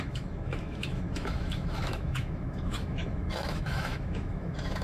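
Fingers tearing apart rotisserie chicken in a foam takeout container: a run of small irregular clicks, crackles and scrapes as the meat is pulled and the container is handled.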